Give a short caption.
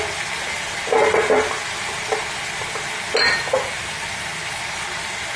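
Garlic slices and curry leaves frying in a shallow layer of oil in a black kadai, a soft steady sizzle.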